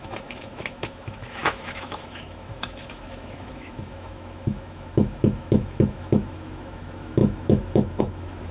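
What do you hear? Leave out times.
Hands handling paper cutouts and a glue stick on a cutting mat: paper rustling with scattered light taps.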